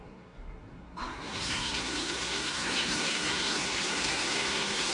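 Bathtub faucet turned on about a second in: water starts suddenly and then runs from the tub spout into the tub in a steady rush.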